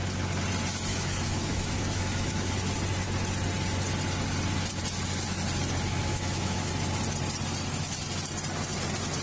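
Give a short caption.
Tractor engine running steadily under load while driving a rotary tiller through dry soil, heard close up from on the tractor.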